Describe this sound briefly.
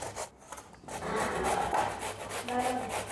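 Bottle gourd being grated on a metal box grater.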